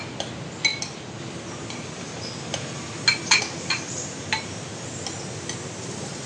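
Metal spoons clinking against ceramic bowls as two people eat: a scatter of sharp, briefly ringing clinks, the loudest at the start and a cluster between about three and five seconds in, over a steady low background hiss.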